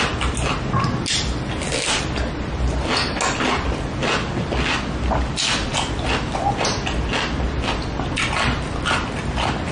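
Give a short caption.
A person chewing and biting food close to the microphone.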